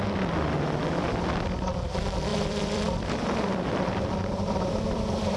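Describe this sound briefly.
Blade 350QX quadcopter's four brushless motors and propellers humming steadily, heard from the camera mounted on it, the pitch wavering up and down as the motors change speed, with wind buffeting the microphone.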